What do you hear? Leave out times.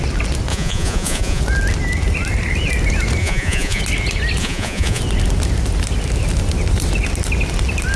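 Small twig fire crackling, with scattered sharp pops over a steady low rumble, while birds sing in short wavering chirps in several bouts.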